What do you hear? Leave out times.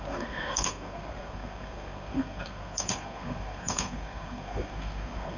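Computer mouse button clicks: five short, sharp clicks spaced unevenly.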